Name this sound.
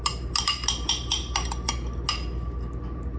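spoon on glass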